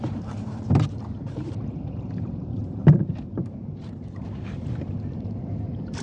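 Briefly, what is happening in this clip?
Knocks and clatter of gear being handled aboard a small fishing boat, over a steady low rush of river water and wind. About half a dozen knocks.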